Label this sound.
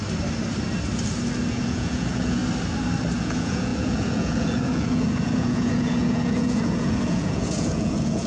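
engine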